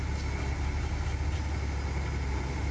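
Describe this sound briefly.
BEIYI excavator-mounted hydraulic vibratory pile hammer running on a Hitachi excavator, vibrating a steel pile into the ground: a loud, steady low hum over the excavator's diesel engine under load.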